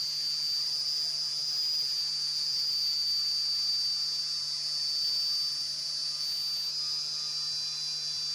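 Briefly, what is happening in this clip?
High-speed spindle of a vertical CNC glass drilling, milling and grinding machine running with a steady high-pitched whine, with the hiss of water coolant spraying as it machines a glass sheet.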